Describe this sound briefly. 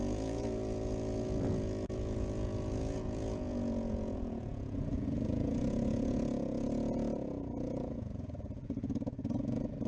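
ATV (four-wheeler) engine running while being ridden, its pitch rising and falling several times as the throttle is worked.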